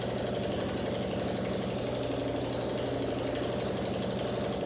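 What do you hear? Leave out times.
A bench-mounted engine is spun over with a cordless drill on its crankshaft pulley.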